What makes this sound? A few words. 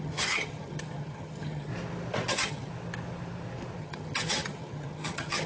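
file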